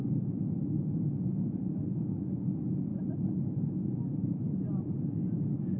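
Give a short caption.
Steady low rumble of engine and airflow noise inside a Boeing 737 jet's passenger cabin during descent, with faint voices in the background.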